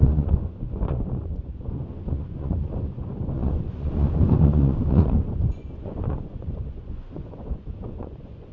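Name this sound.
wind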